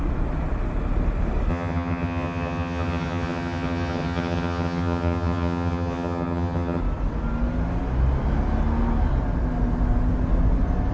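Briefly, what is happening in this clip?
Steady road and traffic noise from a car driving.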